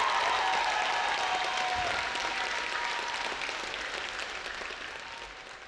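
Audience applauding, with a few cheering voices that die away in the first second or two; the applause fades out toward the end.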